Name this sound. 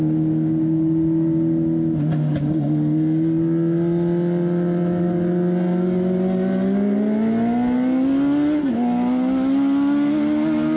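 race car engine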